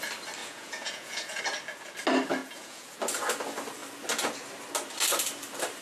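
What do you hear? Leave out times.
Handling noises from a boxed tabletop easel being moved about.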